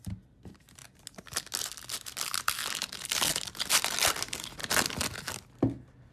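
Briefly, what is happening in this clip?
A foil trading-card pack being torn open by hand.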